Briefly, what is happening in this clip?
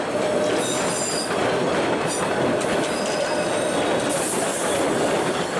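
TTC T-1 subway train rolling past close by, its steel wheels rumbling on the rails, with short high-pitched wheel squeals coming and going throughout.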